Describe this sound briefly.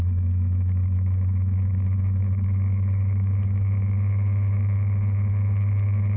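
Motorcycle engine heard from on the bike.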